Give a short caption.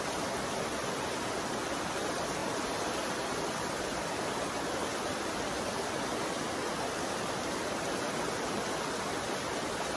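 A fast-flowing river rushing steadily, an even wash of water noise with no breaks.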